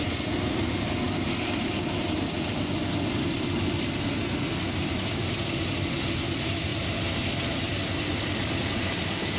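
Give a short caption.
Diesel freight locomotives passing close, their engines running with a steady low drone over the rumble of wheels on rail.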